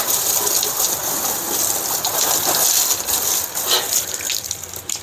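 Garden hose spray nozzle jetting water against the house siding under the awning, a steady hiss with spattering and dripping as mud is washed off. It eases off near the end.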